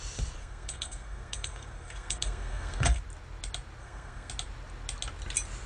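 Typing on a computer keyboard: irregular key clicks, with one louder knock about halfway through.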